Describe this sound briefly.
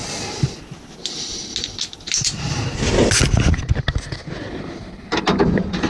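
Metal parts and hand tools clinking and clattering as they are handled, in scattered sharp knocks.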